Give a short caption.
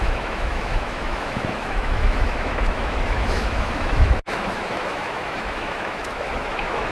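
Steady hiss of rain and running water.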